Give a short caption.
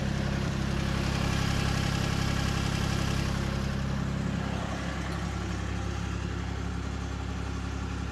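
Vermeer mini skid steer engine running steadily under load, with some clatter.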